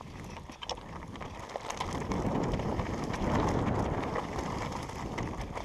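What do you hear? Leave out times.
Trek Slash 8 mountain bike rolling down loose rocky singletrack: tyres crunching over stones, with many quick rattles and clicks from the bike over the bumps.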